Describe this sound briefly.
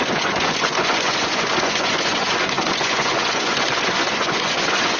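Wind-driven hail pounding a car's body and windows, heard from inside the car: a dense, steady clatter of impacts.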